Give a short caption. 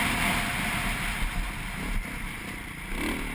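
TM MX450Fi motocross bike's four-stroke single-cylinder engine revving hard under race load, its pitch climbing and dropping again and again as the throttle opens and shuts through the gears.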